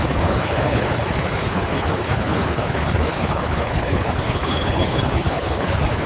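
Steady outdoor background hiss, with a few faint, short, high bird chirps scattered through it.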